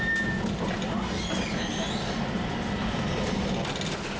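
Stockholm A35 tram running along its track, heard from inside the car: a steady low rumble of the motors and wheels, with a short high tone about a quarter second in.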